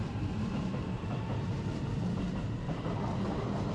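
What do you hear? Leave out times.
Electric commuter trains running through a station: a continuous heavy rumble of wheels on rails with clatter over rail joints.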